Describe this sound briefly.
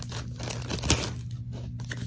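Clear plastic packaging and paper crinkling and rustling as a sticker is unwrapped and handled, in scattered short rustles with a few louder crackles. A low steady hum runs underneath.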